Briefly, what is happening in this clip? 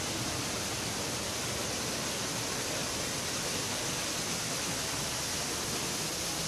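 A waterfall of about 30 m, heard close up from behind the falling water, making a loud, steady, unbroken rush.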